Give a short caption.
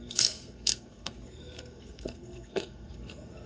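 Close-miked eating sounds: a handful of sharp, brief crunches and mouth clicks from chewing crunchy food.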